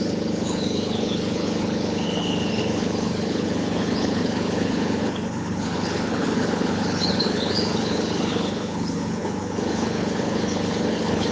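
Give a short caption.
Steady low drone of an idling engine, holding several fixed tones, with a few faint bird chirps over it.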